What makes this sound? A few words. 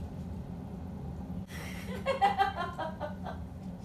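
laughter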